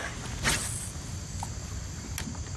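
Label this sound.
fish splash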